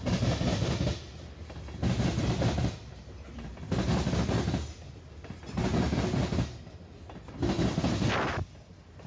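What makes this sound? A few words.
train wheels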